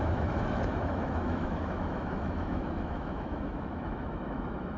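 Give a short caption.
CSX freight train of covered hopper cars rolling away on the rails, its rumble and wheel noise fading steadily as the last cars recede.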